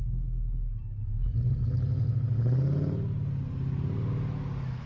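Jeep Grand Cherokee's engine pulling hard in deep snow, steady at first, then revving up and down from about one and a half seconds in as the vehicle struggles for grip.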